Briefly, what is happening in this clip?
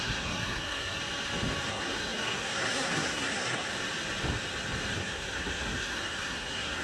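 Zipline trolley running down a steel cable, with wind rushing over the microphone: a steady whirring rush with a faint whine that slowly drops in pitch.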